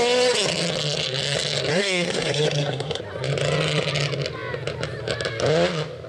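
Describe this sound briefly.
Rally car engines revving hard.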